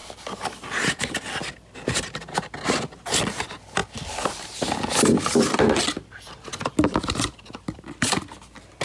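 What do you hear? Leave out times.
A cardboard accessory box and its packaging being opened and handled.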